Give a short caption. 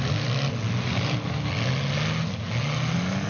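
Several compact demolition-derby cars' engines revving up and down together, with occasional short bangs of car-on-car collisions.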